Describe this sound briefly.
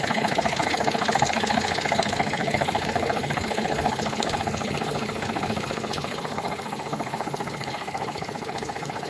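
Märklin No. 7 live steam engine from the 1930s running at speed.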